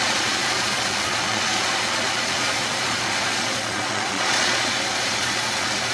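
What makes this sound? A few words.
propane torch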